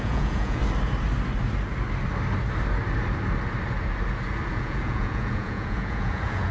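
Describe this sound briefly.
Steady road and wind noise of a car driving at speed, heard from inside the car.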